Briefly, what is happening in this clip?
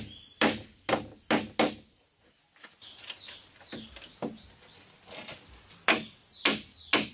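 Hammer driving nails into wooden wall planks.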